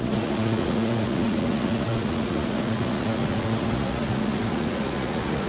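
Steady mechanical hum of a New York City subway train, with a constant low tone.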